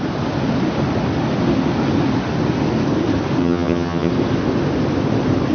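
A small creek waterfall cascading over rock into a pool, a steady rushing of water.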